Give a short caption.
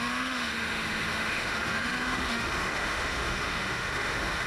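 Kawasaki Ninja 300's parallel-twin engine accelerating.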